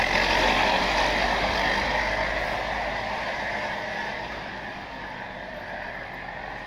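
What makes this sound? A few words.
vehicle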